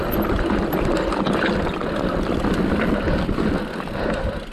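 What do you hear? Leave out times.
Mountain bike ridden over a muddy dirt trail: steady tyre and drivetrain noise.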